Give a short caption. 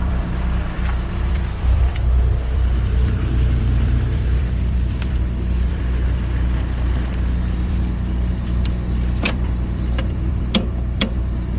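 Mercedes-Benz MB Trac 1600 tractor's diesel engine running while driving, heard from inside the cab with the roof hatch open.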